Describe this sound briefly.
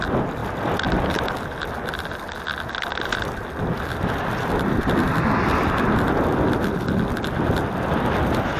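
Wind buffeting the microphone and tyre and road rumble from a moving bicycle, with occasional short knocks and rattles from bumps in the road.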